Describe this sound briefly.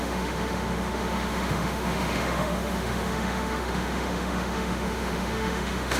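Small gas engine running steadily, driving a pitman-arm firewood splitter.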